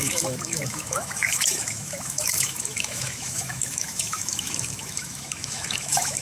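Lake water lapping at the shore, with small trickling splashes throughout.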